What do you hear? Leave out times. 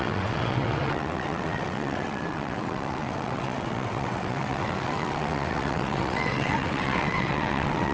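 Steady city street traffic noise.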